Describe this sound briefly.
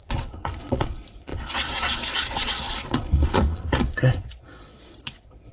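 Kitchen handling sounds: metal tongs clicking against a glass bowl and the frying pan, and pumpkin seeds being dropped onto a caramel-coated cake.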